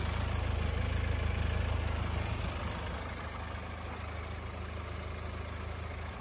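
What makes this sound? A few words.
car engine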